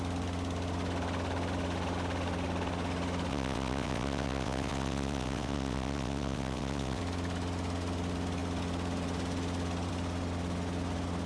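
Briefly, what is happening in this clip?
Light helicopter in flight, heard from inside the cockpit: a steady, unchanging drone of rotor and engine with a deep hum.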